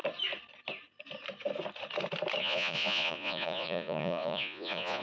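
A wooden stick scraping and knocking inside a plastic jar while scooping out thick milk cream, with many short sharp clicks, over birds calling in the background.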